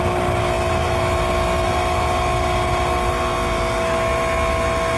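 A steady electrical hum made of a few held pitches over low room noise, unchanging throughout.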